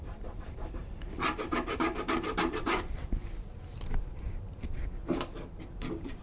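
A hand tool scrubbing and scraping over paint-covered paper in quick back-and-forth strokes, working back into dried paint. There is a run of rapid strokes about one and a half seconds in, a single knock in the middle, and a shorter run near the end.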